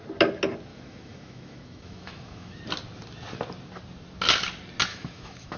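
Sharp clicks and knocks of metal engine parts being handled as a gear and bearing are worked on their shaft in an open ATV engine case. There are three near the start, one about two and a half seconds in, and a louder cluster near the end.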